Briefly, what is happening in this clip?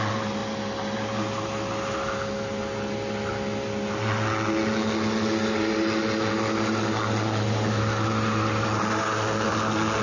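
Pressure washer running steadily, its pump motor humming under the hiss of the water jet spraying a vinyl fence; the hiss swells and eases as the wand moves along the panels.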